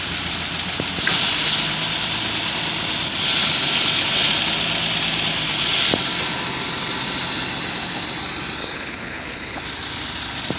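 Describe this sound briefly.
Diesel farm tractor engines running steadily at a maize silage pile, a John Deere 6930 close by, while chopped maize spills from a tipping trailer onto the heap.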